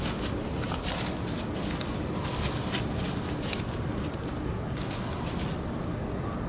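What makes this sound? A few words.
dry grass rustling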